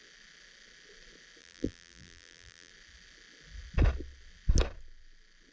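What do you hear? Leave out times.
Underwater creek audio from a GoPro Hero8 sealed in its housing: a steady hiss with scattered soft low knocks.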